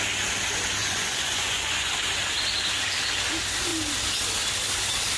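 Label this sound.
animal call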